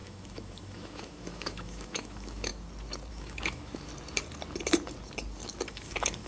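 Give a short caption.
A person chewing a mouthful of soft dumpling, close to the microphone: an irregular run of small mouth clicks.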